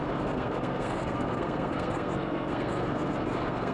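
A 2007 Triumph America's 865cc parallel-twin engine running steadily while cruising, with wind and road noise, heard through a microphone in the rider's helmet.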